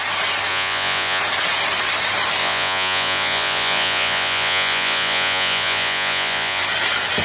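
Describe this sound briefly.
Salmon fillets sizzling in an oiled grill pan over medium heat.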